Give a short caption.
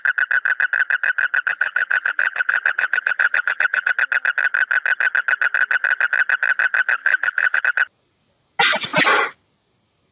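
A toad calling with its vocal sac inflated.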